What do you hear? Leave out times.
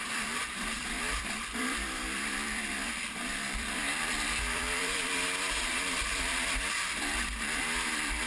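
A 250 cc enduro dirt bike's engine revving up and down under load while climbing a rocky trail, its pitch rising and falling constantly, with wind buffeting the helmet-mounted microphone.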